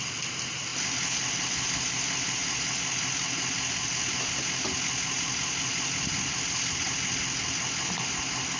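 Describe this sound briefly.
Trailer-mounted sewer hydro jetter's engine running steadily, with a hiss over it.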